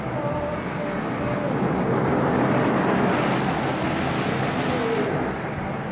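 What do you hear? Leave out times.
A car driving up a wet street.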